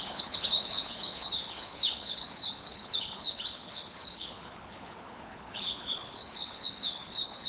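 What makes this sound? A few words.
songbird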